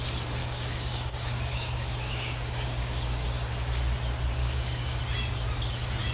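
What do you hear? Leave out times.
American robin nestlings begging.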